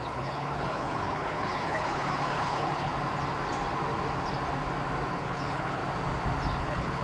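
"Red Hen" diesel railcar approaching at low speed, its diesel engine running with a steady low drone.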